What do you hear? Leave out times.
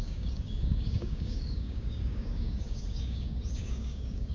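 Steady low outdoor rumble with many short, high bird chirps scattered throughout.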